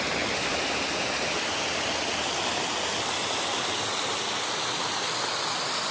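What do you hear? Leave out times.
Mountain stream flowing over rocks.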